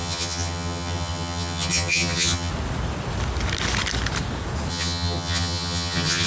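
A few sharp clicks and rustles from a shoulder bag being rummaged through and small items handled, the loudest cluster about one and a half seconds in, over a steady low rumble.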